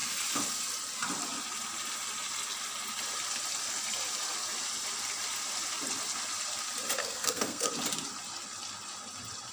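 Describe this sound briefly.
Beef stock (yakhni) being poured into a hot pan of fried minced beef, masala and capsicum, the liquid splashing and sizzling as it hits the pan.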